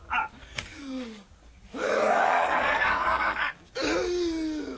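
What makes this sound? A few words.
woman laughing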